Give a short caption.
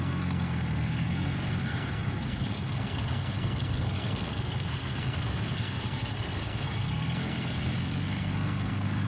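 Engine of a small tracked carrier loaded with rice sacks, running as it crawls through mud.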